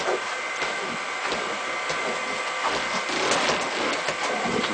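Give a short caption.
A machine running with a steady high whine throughout, with scattered knocks and clatter over it.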